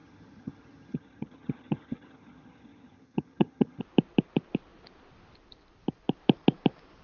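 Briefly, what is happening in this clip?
Stylus tip tapping on a tablet's glass screen while drawing: scattered light clicks.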